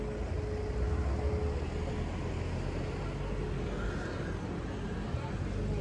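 Street traffic rumbling as a Rolls-Royce Cullinan moves off slowly and passes close by, its twin-turbo V12 barely heard under the tyre and road noise; the low rumble swells about a second in, then stays steady.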